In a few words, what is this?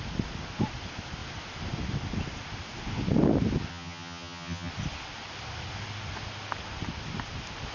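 wind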